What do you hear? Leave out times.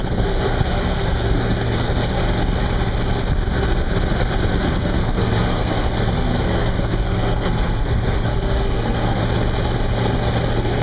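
Suzuki V-Strom motorcycle running at road speed: a steady engine note under a constant rushing noise.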